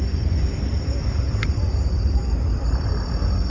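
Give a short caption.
Night insects trilling in one steady high tone over a low, steady rumble.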